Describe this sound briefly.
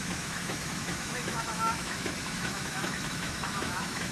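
Printing press machinery running in a press room: a loud, steady mechanical clatter with many fine rapid ticks.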